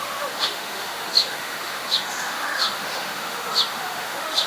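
A small bird chirping over and over: a short high note repeated about every three-quarters of a second.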